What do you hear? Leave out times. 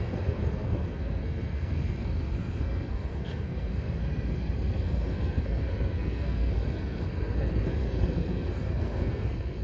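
Freight train's cars, tank cars and boxcars, rolling past close by: a steady rumble of steel wheels on rail.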